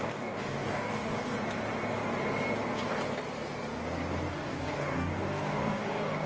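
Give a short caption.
Deutz tractor engine running steadily under load, heard from inside the cab while pulling a stubble cultivator.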